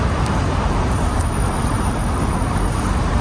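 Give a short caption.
Steady city street traffic.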